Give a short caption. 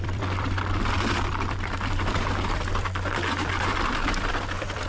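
Mountain bike being ridden over a snowy trail: continuous tyre noise with a dense run of rapid clicks and rattles from the bike.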